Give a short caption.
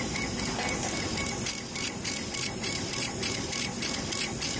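CO2 laser cutting machine running while it cuts acrylic.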